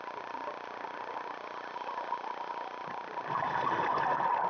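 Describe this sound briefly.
Scuba diver breathing through a regulator underwater.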